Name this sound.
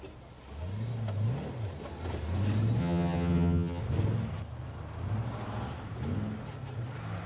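car engine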